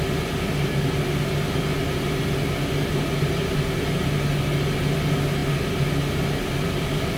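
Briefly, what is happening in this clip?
Tower air fryer oven running mid-cook, its fan motor giving a steady hum over a hiss of circulating air.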